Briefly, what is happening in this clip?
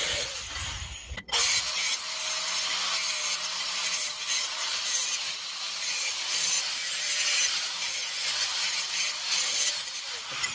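Angle grinder with a cutoff wheel cutting through steel angle iron. It runs in three stretches.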